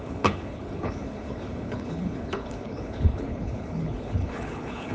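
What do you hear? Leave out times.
A ladle and slotted spoon clinking against an enamelled cast-iron braiser and a steel saucepan as shrimp broth is ladled in and stirred, a few sharp clinks over a steady low hiss of the simmering sauce.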